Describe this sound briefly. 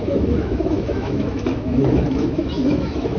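Several domestic pigeons cooing at once, their low wavering coos overlapping without a break.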